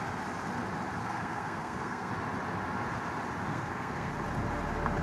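Steady rushing wind buffeting the microphone, with a fluttering low rumble that strengthens near the end.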